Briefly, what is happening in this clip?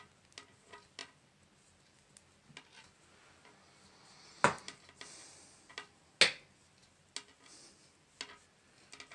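Knitting needles clicking and tapping against each other at an irregular pace as stitches are worked.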